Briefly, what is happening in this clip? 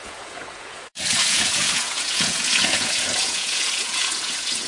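Water splashing and trickling.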